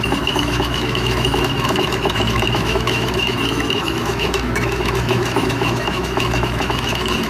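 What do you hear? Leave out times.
A wire whisk beating instant coffee, sugar and hot water by hand in a ceramic plate, whisking steadily without a pause. The mixture is still dark and thin, early in beating it toward a Dalgona foam.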